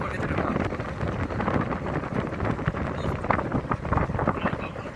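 Wind buffeting the microphone on the deck of a moving river boat, over the steady noise of the boat's engine.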